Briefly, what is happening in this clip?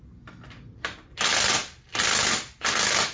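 Power wrench run in short bursts, over twenty of them, some single and some in quick runs of three or four, with rapid rattling hammering in each burst.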